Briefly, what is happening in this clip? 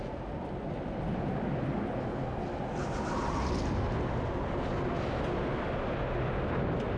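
Go-kart running at speed, heard from the driver's seat: a steady, dense engine and rolling noise.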